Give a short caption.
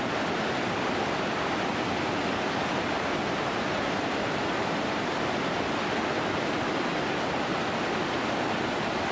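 Small waterfall cascading over rocks: a steady, unbroken rush of falling and splashing water.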